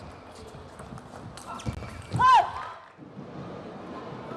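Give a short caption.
Table tennis ball knocks during a rally.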